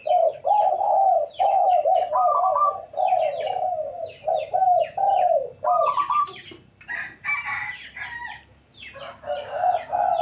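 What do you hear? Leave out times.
Several spotted doves cooing almost without a break, their phrases overlapping.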